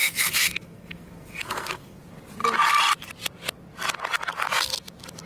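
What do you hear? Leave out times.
Hook-and-loop (velcro) strips on plastic toy food pieces being pulled apart and pressed together: repeated short crackly ripping bursts, with plastic pieces rubbing and clicking between them and a few quieter stretches.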